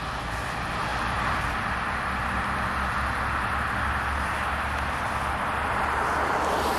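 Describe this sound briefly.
Highway traffic.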